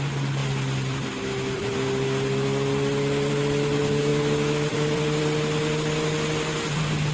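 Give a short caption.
Motorcycle engine running steadily at cruising speed, with wind rushing past.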